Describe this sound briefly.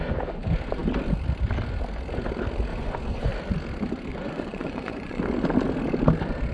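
Mountain bike rolling fast down a dirt singletrack: steady tyre and trail rumble with scattered knocks and rattles from the bike over bumps, and wind on the microphone.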